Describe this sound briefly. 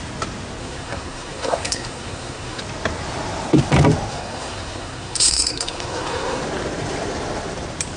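A fishing reel is cranked while a hooked catfish is fought.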